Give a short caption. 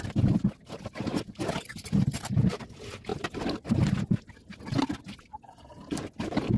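Dishes being washed by hand in a stainless steel kitchen sink: plastic and metal items knocking and clattering irregularly, with tap water running and splashing at times.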